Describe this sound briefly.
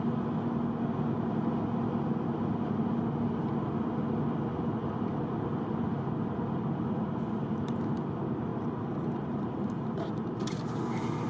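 Steady road and engine noise of a car driving on a highway, with a constant low hum.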